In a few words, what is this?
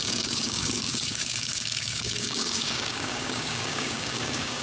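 water tap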